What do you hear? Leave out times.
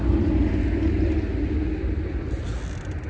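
A road vehicle passing on a nearby highway.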